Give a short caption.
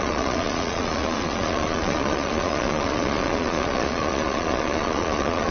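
Tractor-powered Prachi paddy thresher running steadily while threshing paddy: a loud, even mechanical drone of the spinning threshing drum and the tractor's engine.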